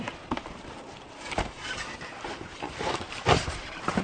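Cardboard box and polystyrene foam packing being handled and pulled apart by hand: scattered rustles and knocks, with two sharper knocks, one about one and a half seconds in and one near the end.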